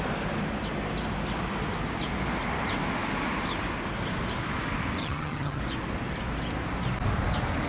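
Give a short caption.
Small birds chirping in many short, high chirps over a steady background rush of outdoor noise.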